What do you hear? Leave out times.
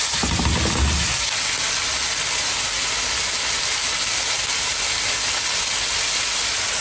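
Chopped tomato hitting hot oil and fried onions in a small nonstick frying pan.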